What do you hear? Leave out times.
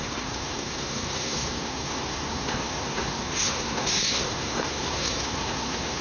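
Black hive wrap crinkling and rustling as it is folded and pressed down around the top of the hive.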